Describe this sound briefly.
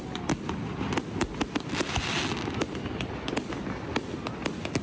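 Fireworks going off: a dense, continuous barrage of bangs over a steady low rumble of booms.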